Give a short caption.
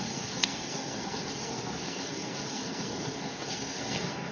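Boston terrier puppy gnawing on a chew bone.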